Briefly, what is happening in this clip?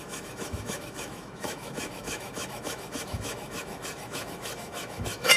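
Chef's knife rapidly slicing a folded sheet of dough into thin strips on a plastic cutting board: a fast, even run of short cutting strokes.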